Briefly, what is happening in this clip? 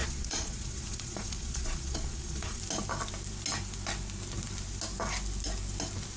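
A steel spoon stirs and scrapes onions and green chillies frying in oil in an aluminium pan: sharp clicks of spoon on pan over a light sizzle.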